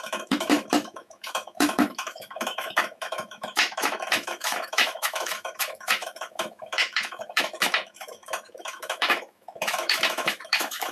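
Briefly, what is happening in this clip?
Kitchen knife chopping garlic on a cutting board.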